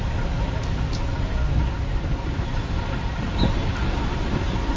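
Steady low rumble from a bicycle-mounted GoPro on the move: wind buffeting the camera microphone, with city street traffic underneath. A couple of faint ticks about a second in.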